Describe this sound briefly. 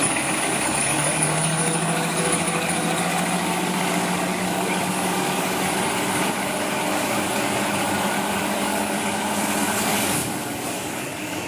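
Mitsubishi Fuso Canter dump truck's diesel engine held at raised revs to drive the hydraulic tipping hoist as the loaded sand bed lifts, its hum climbing slowly in pitch.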